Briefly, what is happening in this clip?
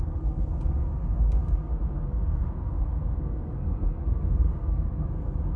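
Steady low rumble of a car's engine and tyre noise heard from inside the cabin while driving.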